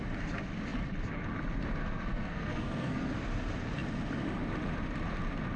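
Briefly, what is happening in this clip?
Salomon skis sliding and scraping over packed snow in a steady downhill run, with wind buffeting the helmet camera's microphone as a continuous low rumble.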